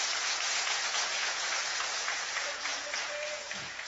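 Audience applauding: a steady patter of many hands clapping, fading out near the end.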